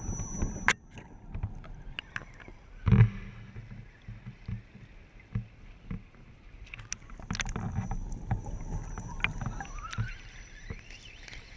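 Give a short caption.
Axial Wraith radio-controlled rock crawler driving through a shallow river: its electric motor whines, rising in pitch in places, amid water sloshing and splashing. Several sharp knocks stand out.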